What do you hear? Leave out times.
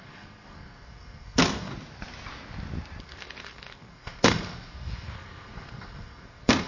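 Aerial fireworks going off.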